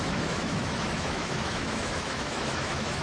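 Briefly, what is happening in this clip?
Thunder rumbling over steady rain.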